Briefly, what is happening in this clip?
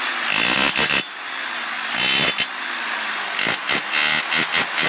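Electric chipping hammer pounding against the centre of a steel car wheel in about eight short bursts, its motor winding down after each one. The hammering is meant to break a wheel free where it has rusted onto the hub.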